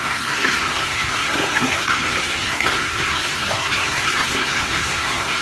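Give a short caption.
Koi pond water splashing and trickling in a steady wash, with small sharp splashes at the surface.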